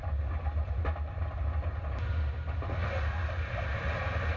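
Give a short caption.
Subaru Outback's flat-four engine and drivetrain running hard over a rough, rocky dirt track. There is a steady deep rumble of tyres and suspension, with frequent clattering knocks from stones and suspension hits.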